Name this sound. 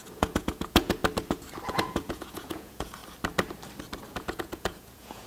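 desk handling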